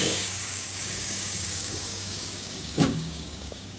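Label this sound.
cutting tool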